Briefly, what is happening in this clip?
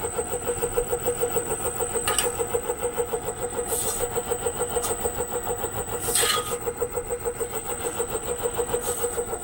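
The 2 hp three-phase AC motor of a 2x72 belt grinder runs without its belt on a variable-frequency drive at reduced speed. It gives a steady hum that pulses rapidly and evenly, with a faint high whine and a few light clicks. The motor shakes the grinder, and the owner thinks the vibration comes from inside the motor, maybe from an imbalance.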